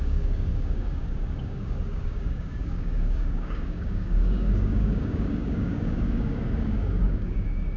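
Street traffic: a motor vehicle's low engine rumble passing close and fading away, over a steady hum of city road noise.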